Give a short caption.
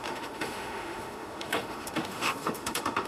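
Irregular clicks, taps and scrapes of a small screwdriver prying at plastic trim clips in the bare metal rear pillar of a car.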